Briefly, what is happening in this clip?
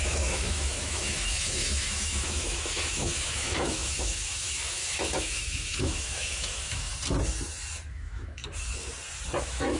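Amplifier power and ground cables being handled and routed beside a car battery: scattered light clicks and knocks of wire and terminals over a steady hiss.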